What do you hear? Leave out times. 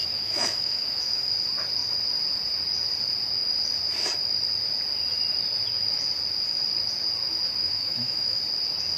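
Insects droning in one steady, unbroken high-pitched tone.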